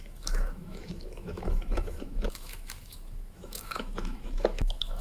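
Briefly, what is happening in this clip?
A person biting into and chewing a flaky puff-pastry cream puff, the crisp pastry layers crackling and crunching with each chew.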